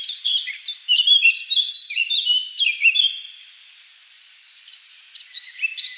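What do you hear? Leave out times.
A songbird singing in woodland.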